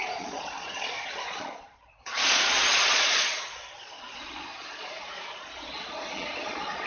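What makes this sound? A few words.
electric drill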